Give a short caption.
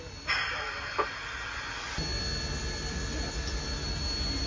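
Union Pacific Big Boy No. 4014 steam locomotive heard from inside its cab.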